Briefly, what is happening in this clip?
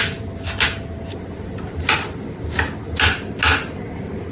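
Kitchen knife chopping on a cutting board: about nine uneven sharp strokes.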